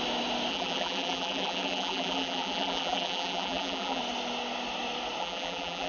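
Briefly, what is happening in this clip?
Claas Jaguar 980 self-propelled forage harvester chopping maize for silage, with the tractors pulling the trailers alongside running too. It makes a loud, steady hiss over a low hum, little changing in level.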